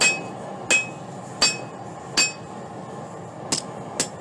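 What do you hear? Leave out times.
Hand hammer forging steel rebar on a Doyle steel anvil.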